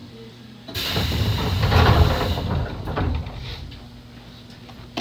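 Passenger doors of a Nankai 1000-series train opening at a station stop: a sudden rush of air and sliding panels about half a second in that fades away over roughly three seconds. A single sharp click follows near the end.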